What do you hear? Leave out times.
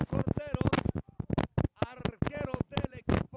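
A man's voice talking, the words unclear, broken up by many crackling clicks and brief dropouts in the audio.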